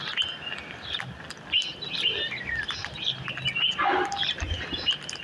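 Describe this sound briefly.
Rose-ringed parakeets feeding on rice grains off concrete: many small clicks of beaks pecking and cracking grain, with scattered soft chirps.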